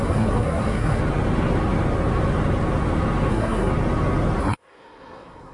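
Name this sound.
road noise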